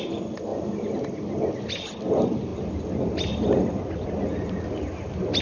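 Four short, sharp high ticks from a dark-eyed junco feeding at a pile of birdseed, the loudest about one and a half seconds in, over a steady low rumble.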